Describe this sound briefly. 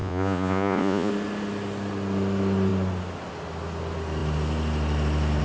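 Heavy truck's diesel engine with a modified exhaust, accelerating hard.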